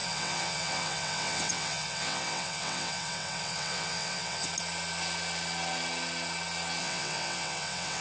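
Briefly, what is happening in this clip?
Electric motor with a sanding drum on its shaft running with a steady whine while a shoe part is sanded against the drum, with three brief sharp ticks along the way.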